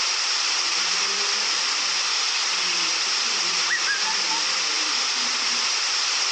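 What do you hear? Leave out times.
Waterfall: a steady rush of falling water, unchanging throughout.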